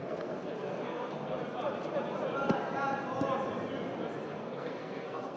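Indistinct voices of spectators and coaches echoing in a large hall, with a couple of short thuds as grapplers scramble and go down onto the mats.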